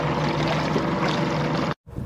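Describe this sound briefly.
A boat motor running steadily as the boat moves over the water, with the rush of water around the hull.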